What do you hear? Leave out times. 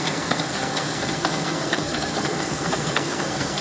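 Caterpillar D6N crawler dozer's diesel engine running steadily as it works dirt.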